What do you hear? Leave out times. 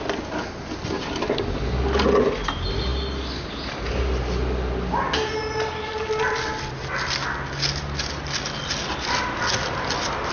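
Metal hand tools clicking and knocking against engine timing-belt parts.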